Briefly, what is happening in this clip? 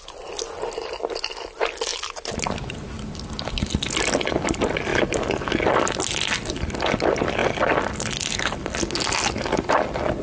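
Eating sounds of black bean noodles and sauced fried chicken.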